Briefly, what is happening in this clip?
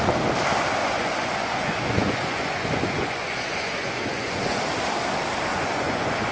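Small waves breaking close to shore and washing up a sandy beach.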